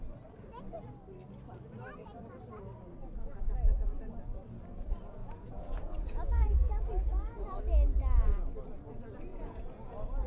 Soundscapes > Urban
Calpe Market 1
street, Tascam-DR-40X, chatter, people, spanish, voices, field-recording, market, wind-clipping-noise